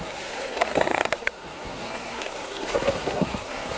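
Kayaks being paddled on a fast-flowing river: steady rushing of water around the hulls and paddles, with a few short knocks and clicks about a second in.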